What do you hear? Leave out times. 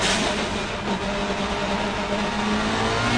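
Time attack race car's engine heard from inside the stripped cockpit under hard running on track, its pitch shifting through the gears.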